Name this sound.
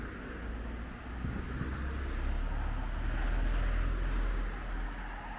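car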